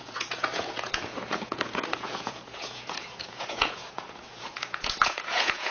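Cardboard box being opened and plastic packaging handled: irregular rustling and crinkling with scattered small clicks and scrapes.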